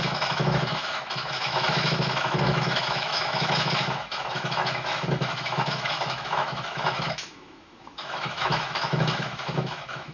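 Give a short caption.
Small electric motor of a battery-powered spinning cat toy whirring.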